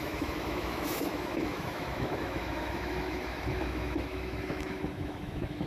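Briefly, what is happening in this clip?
Diesel multiple unit passing close by on the station tracks: its engines run and its wheels click over the rail joints and points.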